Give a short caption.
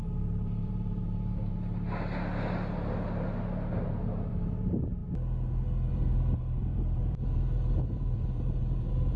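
Boat engine running steadily at cruising speed, a low drone of constant pitch.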